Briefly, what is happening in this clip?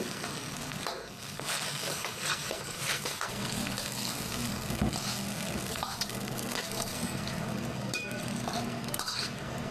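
Metal ladle stirring and scraping fried rice in a wok, with sizzling, over a gas wok burner.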